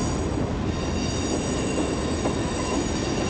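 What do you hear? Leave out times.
Freight cars of a mixed freight train rolling past close by: a steady, loud noise of steel wheels on the rails.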